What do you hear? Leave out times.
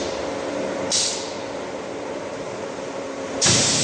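Fully automatic silage bagging machine running through a packing cycle.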